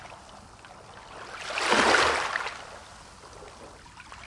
Soundscapes > Nature
The recorder was on a mini tripod right next to where the waves/wash were landing. This beach is opposite the port of Southampton, so there is a constant low rumble in the background from all the goings on over there. Zoom H5 Studio, on board XY mics, deadcat.